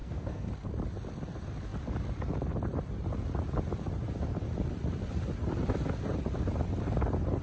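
Wind buffeting the microphone in a loud, gusty low rumble, over small waves washing up onto a sandy beach.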